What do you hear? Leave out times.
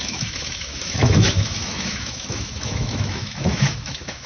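African elephants moving at close range: soft scuffing of trunks and feet in dry dirt and breathing through trunks.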